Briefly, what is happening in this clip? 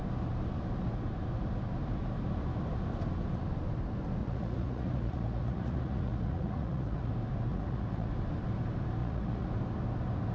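Inside the cabin of a Toyota Corolla 1.6 Valvematic cruising at steady motorway speed: a steady low drone of tyre and road noise mixed with the four-cylinder petrol engine running evenly.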